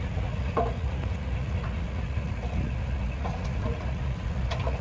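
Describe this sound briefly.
Engine of small earth-moving machinery running steadily.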